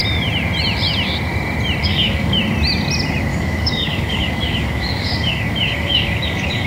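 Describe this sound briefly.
Outdoor nature ambience: birds singing in repeated runs of quick, falling chirps, over a steady high-pitched hum and a low background rumble.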